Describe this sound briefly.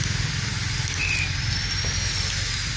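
Outdoor background noise.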